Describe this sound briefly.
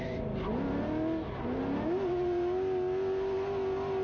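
LS1 V8 in a Nissan 240SX S13 drift car, heard from inside the caged cabin, revving hard through a run of drifts.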